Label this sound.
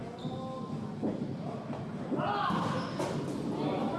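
dodgeball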